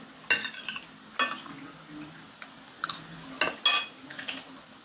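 Metal spoon clinking and scraping against a glass bowl, about five sharp clinks, the loudest a little before four seconds in.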